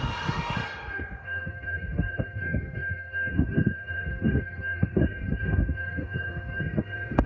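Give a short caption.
A freight train approaching behind a steady high-pitched ringing tone and wind buffeting the microphone.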